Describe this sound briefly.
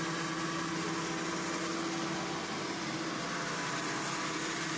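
A double-stage vacuum transformer oil purifier running, its electric-motor-driven vacuum pumps and oil pumps making a steady machine hum with a constant low drone.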